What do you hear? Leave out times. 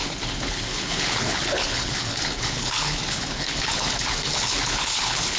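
Plastic cereal bag being handled and pulled open, a steady crinkling rustle with scattered crackles.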